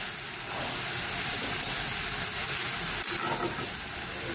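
Chopped fenugreek (methi) leaves frying in oil in a stainless steel kadai with a steady sizzle, while a steel spoon stirs in the spice powders, scraping and clinking against the pan a few times, most strongly about three seconds in and again near the end.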